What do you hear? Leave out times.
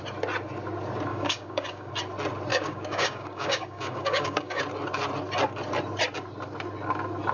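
Bread machine kneading pandesal dough on its dough cycle.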